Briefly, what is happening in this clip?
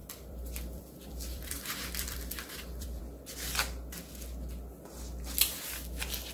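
Sheets of dried laver (gim) crinkling and rustling as gloved hands roll rice up in them, with irregular small crackles and rubbing sounds.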